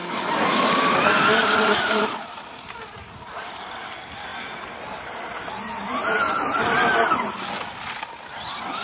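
Brushless electric motor of a Losi 5T RC truck whining as the truck speeds up and backs off, twice: once about half a second in and again around five and a half to six and a half seconds in. Between and under the whines there is a rough noise from the tyres on gravel.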